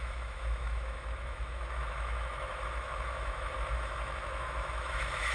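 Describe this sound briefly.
Road noise from under a moving Jeep Liberty (KJ) CRD: a steady low rumble of tyres and driveline with a hiss of air and road over it.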